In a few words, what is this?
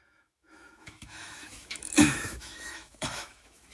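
cough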